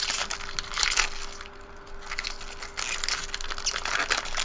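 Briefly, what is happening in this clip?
Foil wrapper of a 2013 Bowman Jumbo baseball card pack crinkling as it is torn open and handled, along with cards being flipped through by hand.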